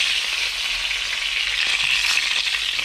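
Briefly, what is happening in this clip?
Hot oil sizzling in a frying pan as skin-on garfish pieces, dusted in seasoned flour, shallow-fry.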